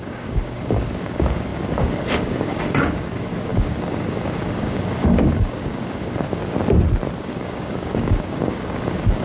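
Heavy riveted metal doors closing with a steady rumble and scattered knocks and thuds, the loudest about five seconds in. Old film soundtrack with hiss underneath.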